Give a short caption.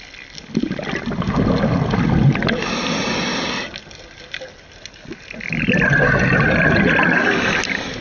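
Scuba diver breathing through a regulator underwater.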